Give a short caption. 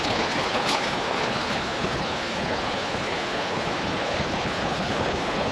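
Steady wash of surf and wind, an even hiss with no clear breaks.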